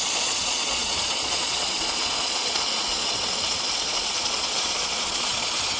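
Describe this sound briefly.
Electric arc welding.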